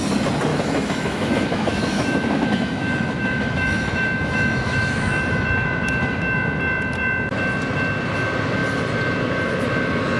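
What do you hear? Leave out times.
Double-stack intermodal well cars rolling past at speed: a steady rumble with wheel clatter over the rail joints.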